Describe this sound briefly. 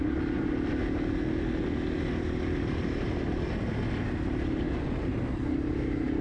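Yamaha TW200's single-cylinder four-stroke engine running at a steady pace as the motorcycle is ridden along a dirt track.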